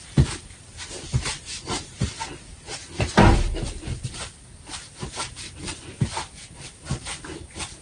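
Soft thuds and taps of feet landing on a hard floor during marching in place with high knee raises, irregularly about one or two a second, with one louder knock about three seconds in.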